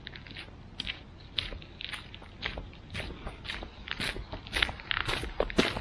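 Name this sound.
footsteps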